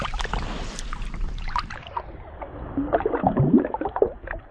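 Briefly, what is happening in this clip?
Shallow creek water splashing and sloshing as a released Australian bass swims off from the bank.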